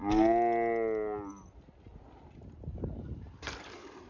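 A man's long, drawn-out cry of 'aaaai', held about a second and a half with the pitch falling slightly. Quieter rustling follows, then a short sharp knock near the end.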